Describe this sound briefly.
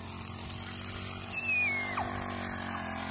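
A steady engine hum runs throughout.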